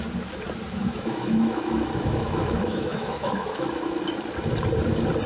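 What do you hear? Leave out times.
Scuba divers breathing through their regulators underwater.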